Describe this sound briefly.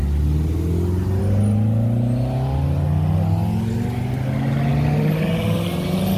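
Car engine accelerating.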